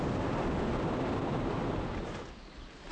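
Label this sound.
stream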